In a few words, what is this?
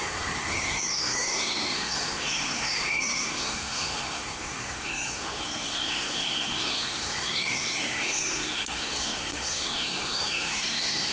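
birds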